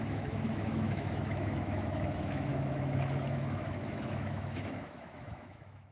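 Water gushing and churning as it is pumped into a basin through hoses, over a low steady machine hum. It fades out about five seconds in.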